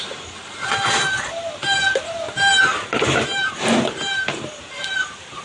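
A run of short, pitched animal calls in the background, several in a row, with a sharp click about two and a half seconds in.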